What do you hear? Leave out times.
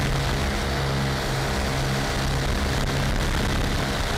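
Lazair ultralight's twin engines running steadily in flight, a loud even drone, with wind rushing over the microphone.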